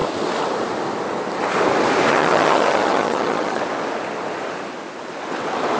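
Soft rushing noise of surf, swelling and fading slowly: it peaks about two seconds in, dips about four and a half seconds in, then rises again near the end.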